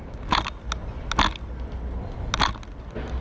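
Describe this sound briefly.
HP Velotechnik recumbent trike rolling down a paved ramp.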